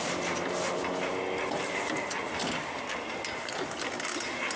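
A scatter of light clicks and knocks, the sharpest about two seconds in and a quick cluster near the end, over a faint steady hum.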